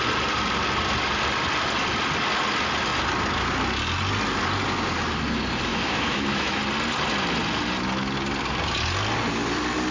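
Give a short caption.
Engine of a tracked rice-hauling carrier running close by. Its pitch rises and falls several times as it is throttled while the machine is driven.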